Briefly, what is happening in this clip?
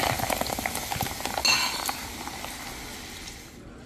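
Table noises.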